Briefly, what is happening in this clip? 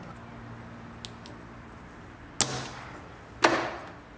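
A few sharp clicks as a plastic bobbin is set on the bobbin winder of an electric home sewing machine.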